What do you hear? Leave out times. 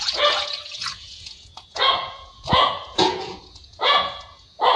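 A dog barking repeatedly, some barks coming in quick runs of three or four.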